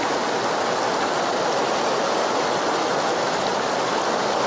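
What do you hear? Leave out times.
River water flowing steadily over a rocky bed: an even, unbroken rush.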